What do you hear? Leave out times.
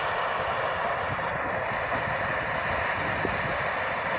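Claas combine harvester running steadily as it harvests maize with its corn header, a continuous mechanical drone.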